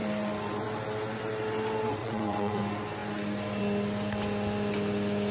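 Upright vacuum cleaner running steadily while pushed over carpet: a constant motor hum with a low steady tone and higher tones that shift slightly in pitch as it moves. There is a faint click about four and a half seconds in.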